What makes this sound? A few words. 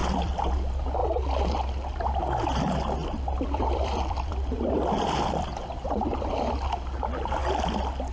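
kayak paddle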